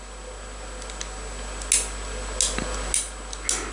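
Small metallic clicks from the exposed lockwork of a Manurhin MR73 revolver as the trigger and its wheeled reset slider are worked by hand. Four sharp clicks come in the second half, a little over half a second apart, over a low steady hum.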